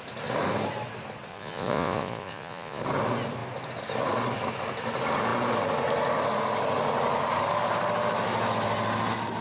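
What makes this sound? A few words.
car engine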